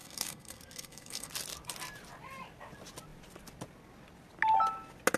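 Clear plastic wrapping crinkling and rustling as it is handled. About four and a half seconds in there is a brief squeaky chirp, then a louder rustle.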